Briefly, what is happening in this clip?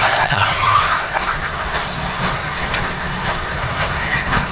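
Outdoor background of a low, steady rumble.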